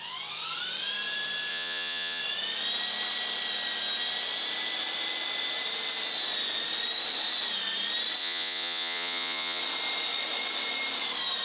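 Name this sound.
RC helicopter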